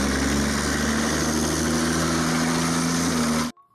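Tracked self-propelled howitzer driving, its engine running loud and steady; the sound cuts off suddenly near the end.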